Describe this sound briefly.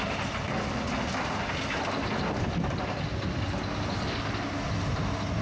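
Heavy diesel earthmoving machinery running steadily.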